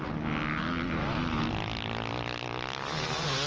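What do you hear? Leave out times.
250 dirt bike engine being ridden hard, revving up and dropping back over and over as the throttle opens and closes.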